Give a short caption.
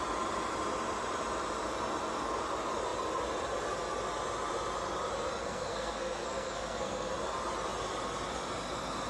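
Steady in-flight cabin noise of a Boeing 747-400, an even rush of air and airframe noise heard inside the aircraft's lavatory.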